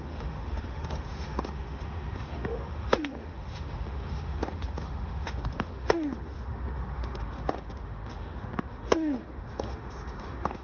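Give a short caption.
Tennis forehand rally.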